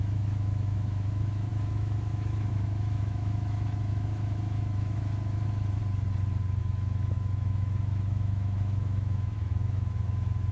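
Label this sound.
UTV engine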